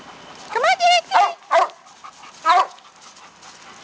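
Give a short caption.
A dog giving short yips.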